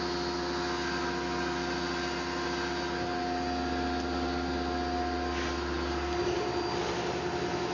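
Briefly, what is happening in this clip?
Tormach PCNC 1100 CNC mill running as an end mill cuts the profile of an aluminum block: a steady machining hum with several held whining tones.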